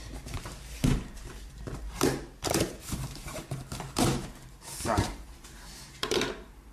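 Cardboard parcel being cut and torn open by hand with a knife: about six sharp knocks and tearing sounds, roughly a second apart.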